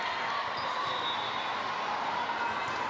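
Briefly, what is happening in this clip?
Volleyballs being hit and bouncing on a hardwood gym floor, a scatter of sharp smacks over the steady din of a busy multi-court sports hall with voices in it.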